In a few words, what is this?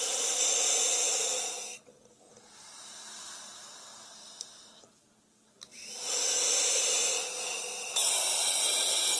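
gas inhaler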